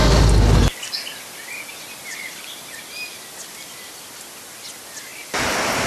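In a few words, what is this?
vehicle horn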